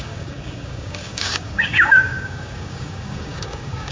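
A bird gives a short call about two seconds in, a quick falling chirp, over a faint low background hum. A brief scraping noise comes just before it.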